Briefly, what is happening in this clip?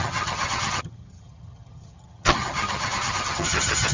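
Mitsubishi hatchback's starter cranking in two loud bursts with a short quiet gap between.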